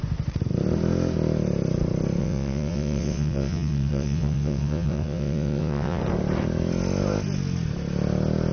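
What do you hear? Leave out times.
Yamaha motorcycle engine running at a low idle.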